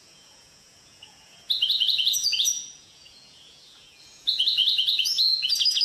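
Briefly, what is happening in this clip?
European goldfinch (Carduelis carduelis) singing.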